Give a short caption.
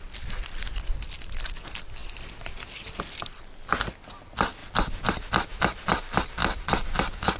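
Garlic cloves being peeled by hand, their dry papery skins rustling and tearing.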